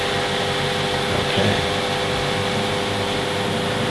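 Room tone: a steady hiss with a constant low electrical hum running under it, no distinct events.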